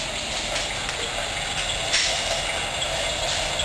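Battery-powered baby cradle swing running, a steady mechanical whirr and hiss with a faint uneven rhythm, and a brief louder rustle a little over two seconds in.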